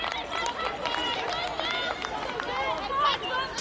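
Women's voices shouting and cheering just after a goal, many short high calls overlapping, with a few sharp clicks scattered through.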